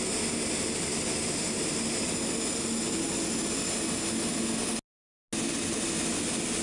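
Flatbed computer cutting machine running: a steady mechanical drone with a low hum and a high whine. The sound cuts out completely for half a second about four and a half seconds in, and again near the end.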